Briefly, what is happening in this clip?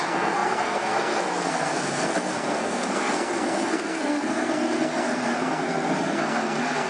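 A pack of wingless sprint cars racing at full throttle, several engines running together in one loud, steady blare whose pitches rise and fall as the cars go through the turns.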